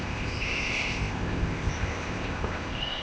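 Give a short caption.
City street ambience.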